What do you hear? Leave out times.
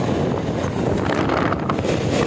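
A passenger express train running across a river bridge, heard from an open coach window: steady running noise of the wheels on the track, with wind buffeting the microphone.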